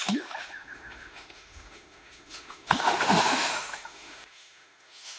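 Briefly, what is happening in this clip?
Water splashing in a shallow creek as a fishing lure is worked.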